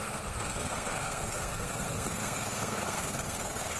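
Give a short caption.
Sikorsky S-76 helicopter running on the ground with its main rotor turning, the turbine engines giving a steady high whine over the rotor's hum.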